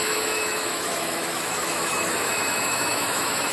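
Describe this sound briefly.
Panasonic MC-V5005 upright vacuum's 12-amp motor running steadily with a faint high whine as it is pushed over a hard floor. Its wooden brushroll keeps spinning against the hard floor, because the model has no brushroll shut-off.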